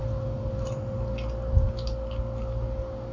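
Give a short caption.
Eating sounds of pepperoni pizza: quiet chewing and mouth smacks, with a few short sharp clicks.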